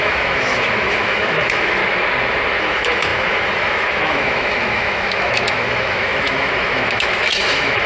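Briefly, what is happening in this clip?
Steady rushing hiss of an indoor range's ventilation. Scattered sharp clicks and knocks of pistols and magazines being handled come over it.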